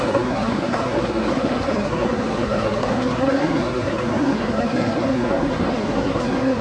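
Heavy machinery running steadily, a constant drone with a steady hum held on one pitch.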